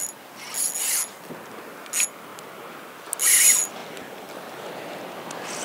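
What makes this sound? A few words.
fishing reel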